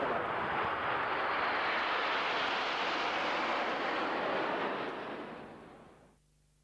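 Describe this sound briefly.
BAE Hawk T1 jet trainers flying past in formation, their jet engines making a loud roar that swells and eases several times.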